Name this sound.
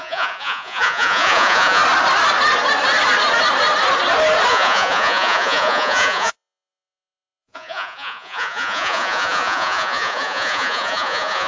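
human voice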